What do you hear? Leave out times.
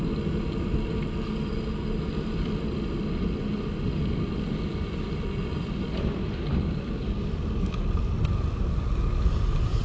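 Steady low rumble of a bicycle rolling along a paved path.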